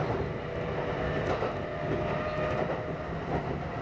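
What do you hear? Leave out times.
Kintetsu 1249 series electric train heard from on board while running: its Hitachi GTO-thyristor VVVF traction drive gives a steady whine over the rumble of the car, with scattered rail-joint clicks.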